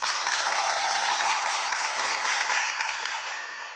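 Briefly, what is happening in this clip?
A seated group applauding, with clapping and some cheering.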